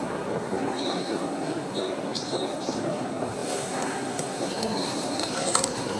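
Small songbirds calling outdoors: a few short, high chirps, then a longer held whistle and a quick falling note near the end, over a steady low background noise.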